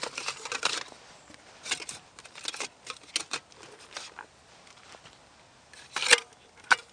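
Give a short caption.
Hard-anodized aluminium pots, lid and windshield of a Trangia Storm Cooker knocking and clinking as they are lifted apart and set down, a string of separate knocks, some with a brief metallic ring.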